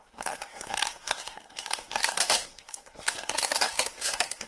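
Plastic blister packaging and its cardboard backing being torn and peeled open by hand: a dense run of quick, irregular crackles, loudest about halfway through.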